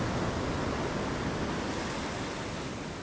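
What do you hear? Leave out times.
Surf washing up a sandy beach: a steady rushing wash of breaking waves that slowly eases.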